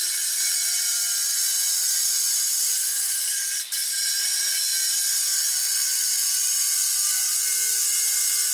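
Handheld angle grinder with a cutting wheel sawing dry through bluestone: a loud, steady high whine with grinding. It dips briefly about three and a half seconds in and eases off near the end.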